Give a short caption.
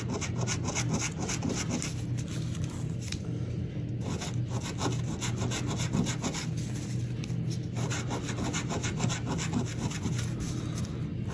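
A coin scraping the latex coating off a lottery scratch-off ticket: fast, repeated scratching strokes in runs.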